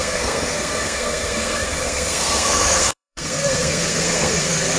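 Steady hiss of cooking on a stove, growing brighter and hissier a little before three seconds in. It is broken by a brief dead-silent dropout from an edit cut, then carries on.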